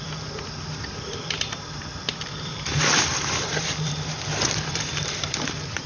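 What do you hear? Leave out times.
Steady high chorus of crickets and other insects.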